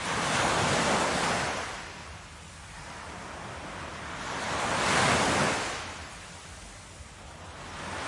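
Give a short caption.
Ocean surf: waves washing in.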